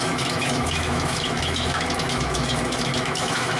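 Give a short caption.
Chicken karaage, potato-starch-coated chicken thigh, deep-frying in hot oil: a dense, steady sizzle full of sharp crackles and pops.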